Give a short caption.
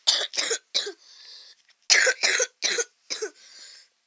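A person coughing in three fits of three or four hard coughs each, with a breathy gasp for air between the fits.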